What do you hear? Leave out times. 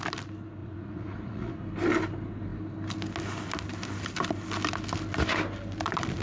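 Dry charcoal powder and sand with small white stones being scooped by hand and sifted back into a plastic tub, giving crunchy, gritty crackles that come in irregular clusters.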